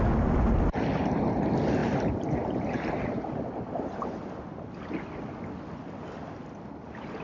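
Wind buffeting the microphone with a low rumble, cut off abruptly about half a second in, then a quieter steady outdoor hiss that slowly fades.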